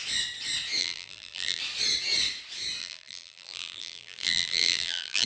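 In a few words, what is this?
parrot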